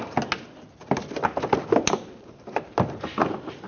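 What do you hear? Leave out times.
A pick and a flat pry tool working at the plastic locking tabs of a Ford Transit Connect's lower air deflector: scattered clicks and knocks of tool on plastic.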